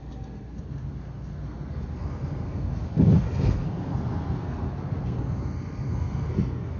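A pickup truck's engine and road rumble heard from inside the cab while driving, growing gradually louder. There is a louder thump about three seconds in.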